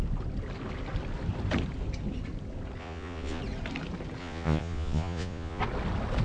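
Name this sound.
boat on water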